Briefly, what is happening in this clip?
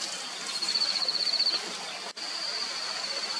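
Forest insects trilling in a steady high-pitched chorus.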